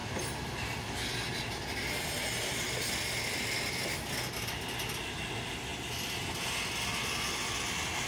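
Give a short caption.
Container freight train hauled by an EF510 electric locomotive rolling past, a steady rumble of wagon wheels on the rails.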